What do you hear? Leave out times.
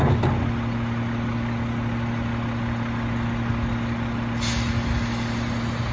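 Mack LEU garbage truck's engine running with a steady hum while bins and recyclables knock and clatter into the McNeilus rear-loader hopper now and then.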